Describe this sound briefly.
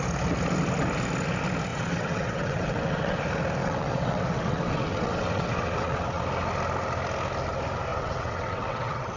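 Class 31 diesel locomotive's English Electric V12 engine working hard as it hauls its train past, a loud steady engine note with a thin high whine that rises slowly in pitch.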